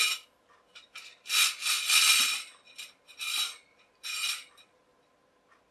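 Metal coil spring and thin metal pole scraping against the inside of a wider metal tube as they are pushed into it: four scraping rubs, the longest and loudest from about one to two and a half seconds in.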